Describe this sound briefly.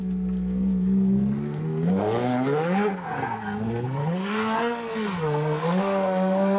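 Ferrari F430's V8 revving up and down while the car drifts in circles, with tyre squeal under the engine.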